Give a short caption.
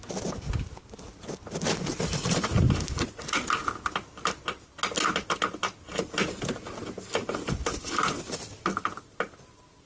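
Hand work in a car's engine bay: irregular clicks, taps and rattles of tools and plastic parts being handled and screwed down while a washer pump and its hoses and wiring are fitted.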